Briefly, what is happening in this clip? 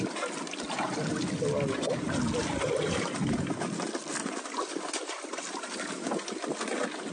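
Water trickling softly.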